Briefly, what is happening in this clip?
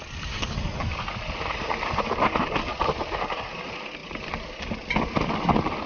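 YT Capra enduro mountain bike riding fast down a rocky gravel trail: tyres crunching over loose stones and the bike rattling over bumps in a dense run of small clicks. Wind rumbles on the camera's microphone.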